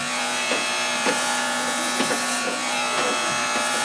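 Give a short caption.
Electric hair clippers buzzing steadily as they shave a boy's hair close to the scalp, with faint clicks now and then.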